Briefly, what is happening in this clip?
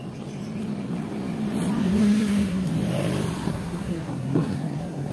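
Street traffic.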